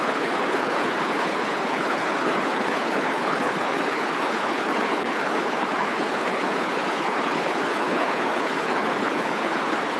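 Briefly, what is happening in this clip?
Fast, glacier-fed mountain river rushing over rocks, a steady noise of white water.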